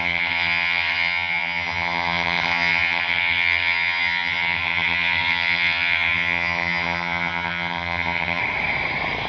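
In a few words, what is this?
jet engine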